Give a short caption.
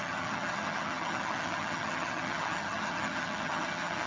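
CQ9325 bench metal lathe running with its chuck spinning: a steady machine hum.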